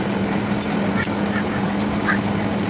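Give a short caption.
Dry leaves and stems being plucked by hand, giving a few brief crackles and snaps over a steady low hum.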